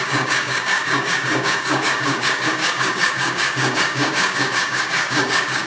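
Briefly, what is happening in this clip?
BT&C Hardware Store handsaw, a small unbacked panel saw, sawing wood by hand. Soft, short starting strokes build into loud, steady, rhythmic push-and-pull strokes as the cut deepens.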